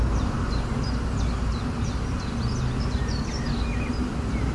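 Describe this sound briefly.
Outdoor nature ambience: a steady low rumble and hiss with scattered short, high chirps and trills of birds.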